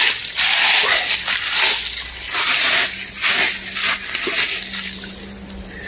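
Footsteps crunching through dry leaf litter and undergrowth, an uneven series of rustling steps that tails off about four and a half seconds in.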